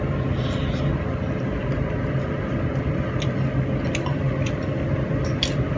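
Someone eating rice and curry by hand: soft chewing and small wet mouth clicks, with fingers working through the rice, over a steady low background hum.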